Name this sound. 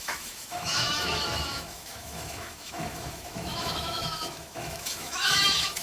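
lamb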